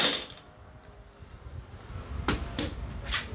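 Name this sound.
impact wrench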